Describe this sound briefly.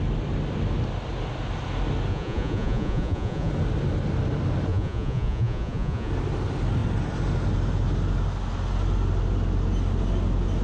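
Semi-truck's diesel engine running at low speed with a steady low hum, plus road and wind noise.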